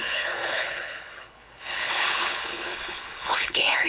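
A person's soft, breathy whispered muttering, with a short pause partway through.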